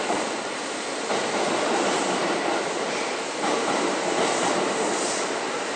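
Kintetsu 2800-series electric train running slowly into a platform as it brakes to a stop, with steady wheel-on-rail noise and some rattling over the rail joints.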